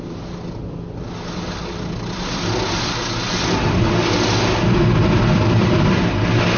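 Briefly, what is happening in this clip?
High-pressure water jets of a touchless automatic car wash spraying the car, heard from inside the cabin as a loud, dense hiss over a steady low hum.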